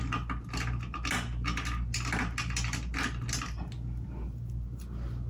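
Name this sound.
clicking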